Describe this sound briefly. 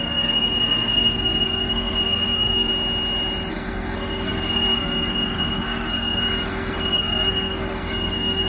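Magni HTH 16.10 telehandler's diesel engine running under load while its hydraulics lift a 16-tonne load of concrete blocks on the forks and raise the boom.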